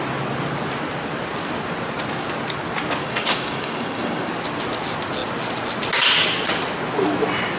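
Thread chaser turned by hand in an exhaust manifold bolt hole of a Ford V10 cylinder head: irregular light clicks and snaps as it knocks leftover bits of the old broken bolt's thread loose, with one louder scraping crack about six seconds in.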